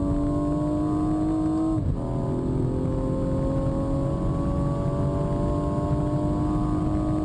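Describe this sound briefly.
A BMW M135i's turbocharged straight-six at full throttle, pulling up through its high gears. The engine note climbs steadily and drops sharply at each upshift.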